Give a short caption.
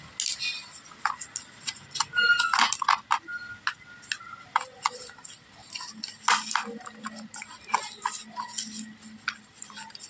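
White plastic spatula scraping and tapping against a small plastic toy pot while stirring crumbly slate-pencil powder, with scattered clicks and a few sharper knocks.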